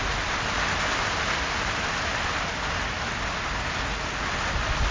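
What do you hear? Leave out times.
Heavy rain falling steadily, an even, unbroken hiss of many drops.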